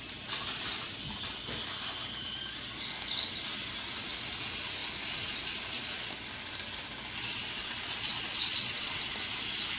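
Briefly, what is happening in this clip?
A battery-powered Thomas the Tank Engine toy train's small motor and gears running with a steady high whirring rattle as it drives itself around a plastic track.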